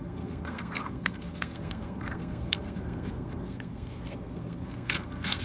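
Light scratching and small clicks of a folded plastic zip tie worked through a drilled hole in a cardboard tube, with a louder rustle about four and a half seconds in as jute twine is drawn through.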